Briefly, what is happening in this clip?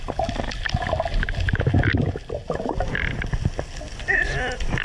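Underwater sound from a camera below the surface: a muffled low rumble of moving water with scattered clicks and crackles, and short warbling tones coming and going.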